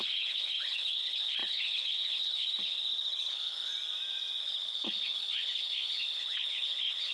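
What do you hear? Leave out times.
Steady high-pitched insect drone in forest.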